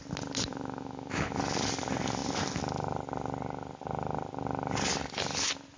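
Pet cat purring close to the microphone, a finely pulsed purr that swells and eases with its breathing. A few brief rustling noises come just before the purr starts and again near the end.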